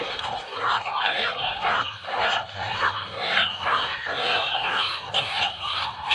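Muscovy ducklings peeping as a flock, many high chirps overlapping continuously.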